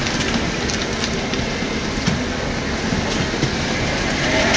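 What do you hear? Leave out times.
A car driving slowly on a wet road, heard from inside the cabin: steady engine and tyre noise with a few light clicks.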